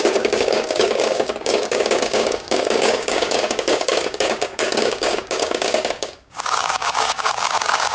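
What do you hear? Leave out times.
A steady stream of marbles rolling down a winding groove in a wooden slope and clattering into the bed of a plastic toy dump truck: a dense run of clicks over a rolling rumble.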